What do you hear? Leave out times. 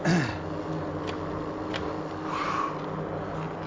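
Fat bike ridden along dirt singletrack: the wide knobby tires and drivetrain make a steady drone with the general rattle of the ride.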